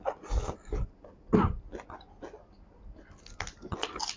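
Close-up eating sounds, chewing and biting through mouthfuls of food, broken by one loud cough about one and a half seconds in.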